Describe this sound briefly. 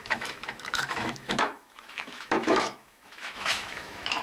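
Many irregular metallic clicks, taps and clanks from a microwave oven transformer being handled and worked under a shop press.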